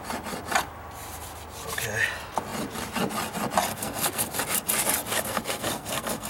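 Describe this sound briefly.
Hand sanding the edge of a weathered wooden deck stair tread with the contoured side of a sanding block, in rapid back-and-forth scratchy rubbing strokes with a couple of brief pauses. It is surface prep, knocking back rough wood and loose paint before priming.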